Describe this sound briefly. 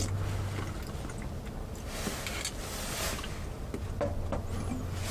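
Eating sounds: a spoon scraping and clinking in a small metal cup.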